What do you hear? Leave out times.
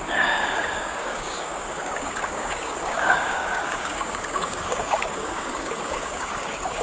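River water flowing steadily.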